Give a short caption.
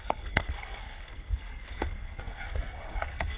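Blue whale blowing close by.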